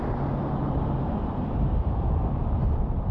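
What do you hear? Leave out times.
City street traffic heard from outside a car as it drives: a steady mix of engine and road noise that swells a little now and then.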